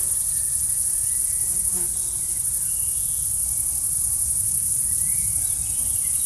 Soundscapes > Nature
orthoptères Field
Orthoptera - crickets, cicadas, grillons... - singing in a glade, 8PM, june 2025, Bourgogne. Birds in the background.
birds, bourgogne, cicadas, crickets, field-recording, insects, nature, Orthoptera, summer